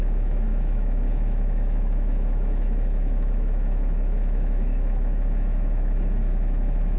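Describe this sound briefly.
Mercedes-Benz Unimog U 1400's six-cylinder turbodiesel running steadily while the truck pushes snow with its front plow blade.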